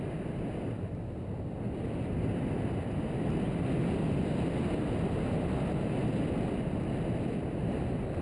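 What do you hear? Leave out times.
Steady, loud wind buffeting the microphone of a hang glider's wing-mounted camera in flight, a low rushing noise that eases briefly a couple of times.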